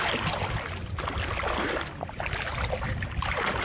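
Shallow seawater sloshing and splashing close by, in uneven bursts, with a sharp knock right at the start.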